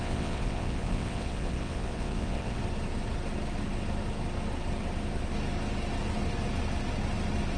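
Parked light cab-over truck's engine idling steadily, a constant low hum that does not change.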